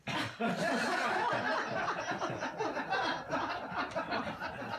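A small audience laughing, breaking out about a third of a second in and dying away near the end.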